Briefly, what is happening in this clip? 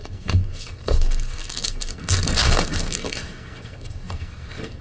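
Glossy trading cards being flipped through by hand, the stiff card stock sliding and rustling against itself with small clicks.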